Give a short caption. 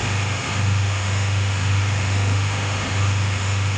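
A few light clicks and knocks.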